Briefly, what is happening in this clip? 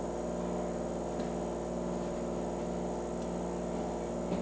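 A steady machine hum made of several held tones. A couple of faint light taps come through as sweet potato slices are laid into a skillet.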